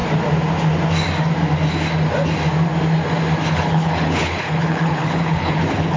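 Sendai Subway Tōzai Line linear-motor train running between stations, heard from inside the passenger car: a steady low hum over a constant rumble of running noise, with a few faint clicks.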